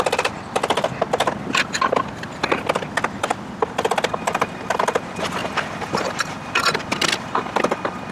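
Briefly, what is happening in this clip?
Mallet striking a wooden stick to tap a vinyl Trim-A-Slab expansion joint strip down into the gap between a house wall and brick pavers.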